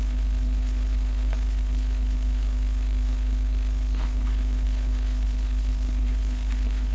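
Loud, steady low electrical mains hum with a buzzing edge, running unchanged throughout, with a few faint taps.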